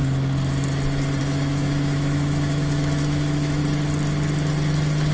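Bedini SSG pulse motor with a six-ferrite-magnet rotor running with a steady hum. The hum creeps slightly up in pitch as the motor speeds up while the potentiometer is turned to add resistance.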